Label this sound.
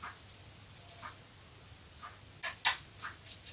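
relay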